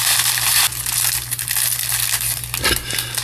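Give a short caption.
Paper and packaging crinkling and rustling as they are handled, in dense runs of small crackles, over a steady low hum.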